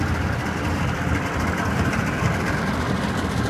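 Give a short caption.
Nissan 40 HP three-cylinder two-stroke outboard motor idling steadily.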